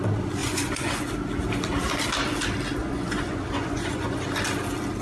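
A few light clicks and taps from a bowl being handled while batter is poured into an electric cake maker's mould, over a steady low hum.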